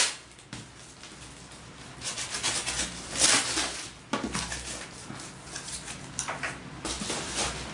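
Cardboard box being cut open with a small knife along its packing tape, then its flaps pulled back and handled: several short scrapes and rustles of tape and cardboard.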